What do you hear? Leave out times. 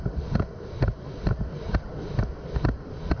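A racehorse galloping on a dirt track, heard from a camera riding on the horse.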